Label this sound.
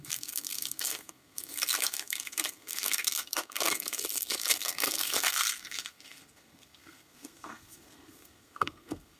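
plastic wrap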